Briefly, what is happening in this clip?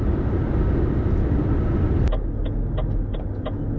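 Lorry cab interior.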